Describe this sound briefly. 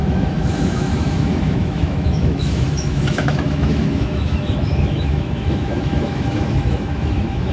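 An eight-car Sydney Trains Tangara electric train arriving and running in alongside the platform.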